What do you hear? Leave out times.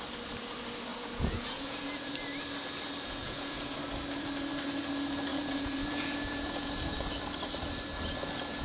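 Radio-controlled Extra 300 model aerobatic plane's engine running steadily at one pitch as it taxis along a grass strip.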